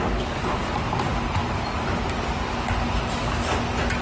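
Steady kitchen background hiss with a faint low hum, and a scatter of small irregular ticks and drips from canned green peas draining in a wire-mesh strainer.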